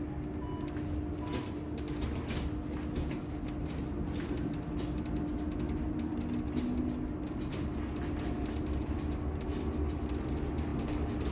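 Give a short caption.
Cabin of a Scania/Higer Fencer F1 battery-electric bus on the move: low road rumble and tyre noise with frequent rattles and clicks from the body and fittings, over a steady hum.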